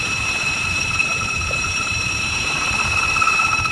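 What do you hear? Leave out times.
On-car brake lathe spinning a cast-iron brake rotor while its cutting bits skim the rusted friction surface: a steady high-pitched ringing over a low motor hum.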